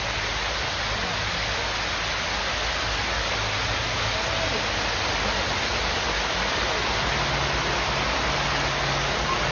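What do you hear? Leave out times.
Shallow river water pouring over a low sloping weir, heard close up as a steady, dense rushing.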